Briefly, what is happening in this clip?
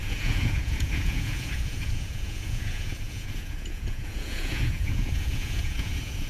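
Snowboard sliding down a groomed slope.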